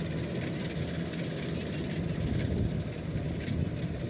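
Kubota DC93 rice combine harvesters' engines running steadily, a low drone heard from a distance.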